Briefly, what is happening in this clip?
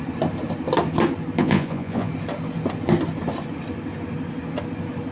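Electric countertop blender blending a milkshake.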